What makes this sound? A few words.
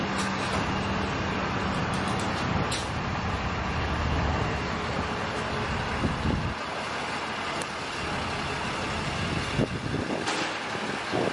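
vehicle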